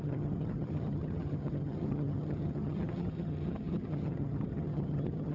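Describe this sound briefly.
DJI Phantom 2 quadcopter's motors and propellers buzzing steadily, heard up close from the camera mounted on the drone, over a constant rush of air. The hum's pitch wavers now and then as the drone turns.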